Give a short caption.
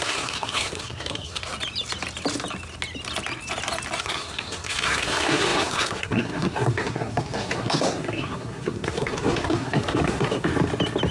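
Quail chicks scratching and pecking on paper towel around a plastic bottle feeder, with handling rustles and a few faint high peeps.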